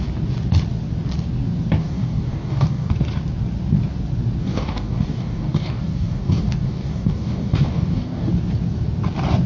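Sneaker soles pressing and scuffing on brick pavement and on a second sneaker. This gives scattered sharp clicks and taps about once a second, the loudest about half a second in, over a steady low hum.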